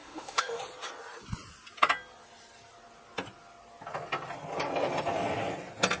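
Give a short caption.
Wire oven rack scraping and clinking on its metal runners as it is slid in and out, with small metal parts on wire hooks rattling. A few sharp metal clicks.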